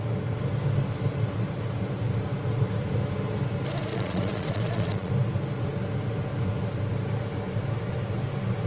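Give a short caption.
Steady low hum.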